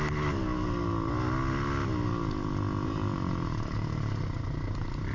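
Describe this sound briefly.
Dirt bike engine running under way, its pitch repeatedly rising and falling as the throttle is opened and closed.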